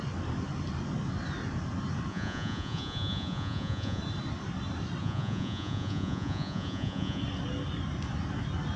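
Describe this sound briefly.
Steady low rumble of outdoor background noise, even in level throughout, with faint high chirping tones now and then.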